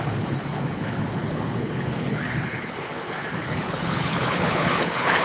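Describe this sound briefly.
Small waves washing onto a sandy beach, with wind buffeting the microphone.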